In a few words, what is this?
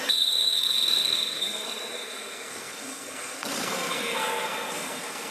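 referee whistle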